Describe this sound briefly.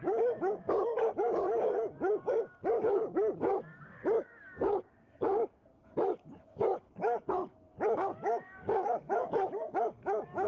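A pack of basset hounds barking and baying at once, a near-continuous din of overlapping barks and drawn-out howls.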